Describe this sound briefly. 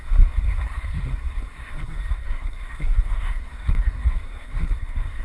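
Low, uneven rumble on the camera's microphone, the kind made outdoors by wind or by the camera moving while it is carried.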